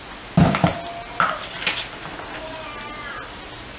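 Several sharp knocks and clicks of hard objects being handled, the loudest about half a second in, then a faint wavering pitched sound a little past halfway.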